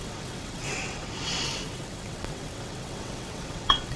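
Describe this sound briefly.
Wine glasses clinking.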